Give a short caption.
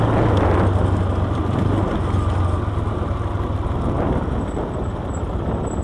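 Quad bike engine running steadily while riding a dirt track.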